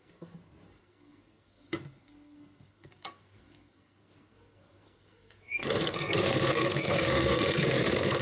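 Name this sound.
sewing machine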